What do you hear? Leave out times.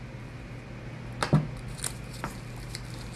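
Scattered small clicks and crinkles of gumdrop candies and their plastic bag being handled at a table.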